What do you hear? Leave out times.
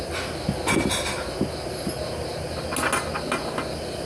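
Small metal parts of a spinning reel's spool and a screwdriver being handled and set down on a silicone work mat.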